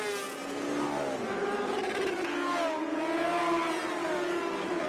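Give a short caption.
Several racing sport motorcycles accelerating hard down a race-track straight, one after another.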